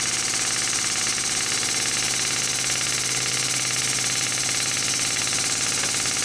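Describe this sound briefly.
Home-made five-bellows rotary air engine of the Gnome type, the whole engine spinning on its shaft, running at about 850 to 1,070 rpm on air pressure and vacuum from a bellows pneumatic supply.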